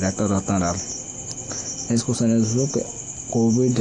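A man speaking in short phrases over a steady, high-pitched chirring of insects that runs all the way through.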